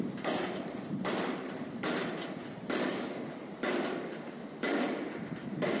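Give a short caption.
Excavator-mounted pile driver driving a steel sheet pile.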